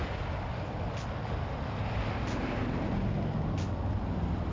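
Steady outdoor noise of wind and waves washing on shoreline rocks, with a low hum like distant road traffic underneath. A faint click comes about every second and a quarter.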